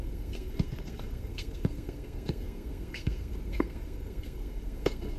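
Tennis rally: a series of sharp pops, about a second apart, as the ball is struck by the rackets and bounces on the hard court.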